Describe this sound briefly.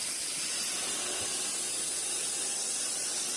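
Nilgiri toy train's steam locomotive letting off steam.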